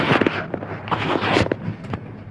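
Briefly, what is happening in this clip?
Irregular rustling, knocks and scrapes of a person moving and handling things in a passenger train coach, over a steady low hum.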